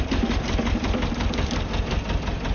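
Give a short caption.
Tractor engine running steadily at an even pulse, driving a screw-cone log splitter as the cone bores into a large log round. Several sharp cracks of the wood splitting apart come through.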